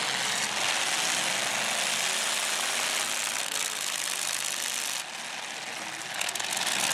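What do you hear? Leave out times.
Engines of several demolition derby cars running and revving hard together, loud and continuous.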